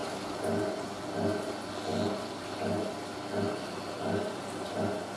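Hotpoint 9530 front-loading washing machine with its drum turning a wet load. The sound surges in an even rhythm, a little faster than once a second, with a slightly unbalanced load in the drum.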